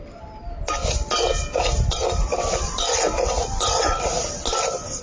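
A metal spatula scrapes and stirs raw moong dal around an aluminium kadai as the dal is roasted. The lentils rustle and the pan rings, in clicking strokes about twice a second that start about a second in.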